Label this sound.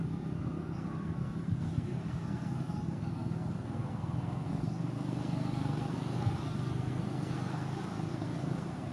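traffic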